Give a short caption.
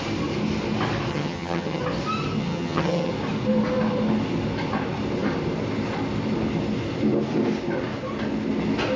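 Mugunghwa-ho passenger train running at speed, heard from inside the coach: a steady rumble of wheels on rail.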